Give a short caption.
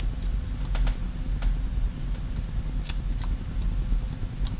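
Scissors snipping, a scattering of short sharp irregular clicks, over a steady low hum.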